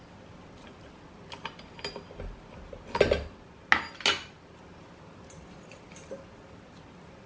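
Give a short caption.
Stand mixer's stainless steel bowl and metal dough hook clinking and knocking as kneaded dough is worked off the hook and the hook is removed: several separate knocks with a short metallic ring.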